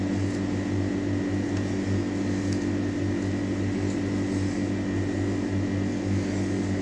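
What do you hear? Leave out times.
Steady low hum of a running appliance motor.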